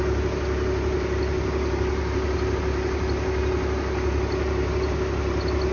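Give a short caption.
IMT 539 tractor's three-cylinder diesel engine running steadily while the tractor spreads fertiliser across the field, heard from inside the cab.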